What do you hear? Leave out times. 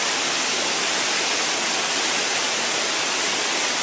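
Waterfall rushing: a steady, unbroken hiss of falling water splashing onto rocks.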